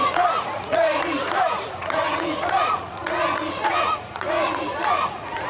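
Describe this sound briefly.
Many players shouting and calling out at once during a flag football game, with overlapping excited voices and scattered sharp clicks.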